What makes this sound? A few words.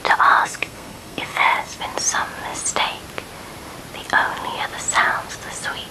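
whisper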